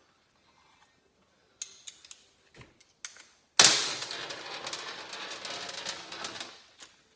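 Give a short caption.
A few light clicks and clinks of tools and a socket being handled.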